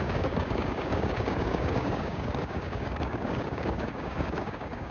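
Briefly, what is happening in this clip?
Heavy wind buffeting the microphone on an open Willys CJ3A Jeep with its windshield folded down, travelling fast downhill, with the Jeep's engine and tyres running underneath as a steady low rumble.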